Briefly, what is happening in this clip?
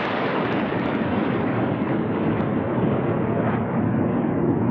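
Formation of jet aircraft flying overhead: a steady, loud rush of jet engine noise that keeps an even level throughout.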